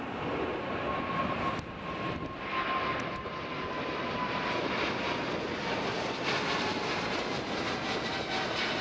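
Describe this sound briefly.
Boeing 777-300ER's twin GE90-115B turbofans at climb-out power, a loud steady roar as the airliner passes overhead. Over the roar a whining tone slowly falls in pitch as the jet goes by and draws away.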